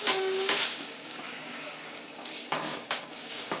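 Corded electric hair clipper fitted with a number-two guard, buzzing steadily as it shaves a toddler's hair short on top, with a couple of sharp clicks about three seconds in.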